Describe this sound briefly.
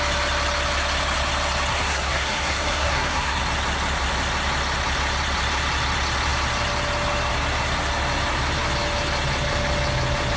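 Truck diesel engine idling steadily, a low rumble with a constant whine over it.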